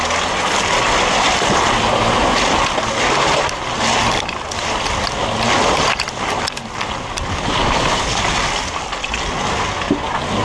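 Jeep Wrangler JK driving through mud: engine and tyre noise with wind on the microphone, broken by many sharp clicks of mud clods thrown up by the tyres spattering the camera and bodywork.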